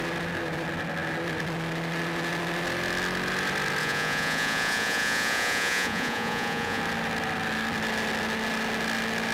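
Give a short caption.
Suzuki Hayabusa 1300 inline-four motorcycle engine, fitted in a race car with an Akrapovic exhaust, running hard on track and very loud. Its note falls and rises as the car slows for and drives out of corners.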